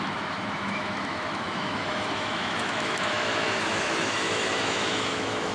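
A steady engine drone, swelling a little in the middle, with faint sharp ticks over it from Eurasian tree sparrows pecking millet seed from a hand.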